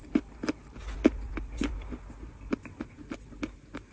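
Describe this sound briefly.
Chalk being chewed close to the microphone: crisp crunches and clicks in quick succession.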